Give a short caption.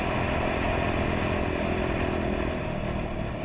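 Honda Dax mopeds' small four-stroke single-cylinder engines running under way.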